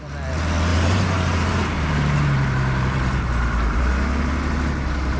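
An engine running steadily, a loud low hum whose pitch shifts slightly.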